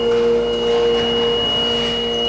Matulji, Croatia, Sport Venue - Under Construction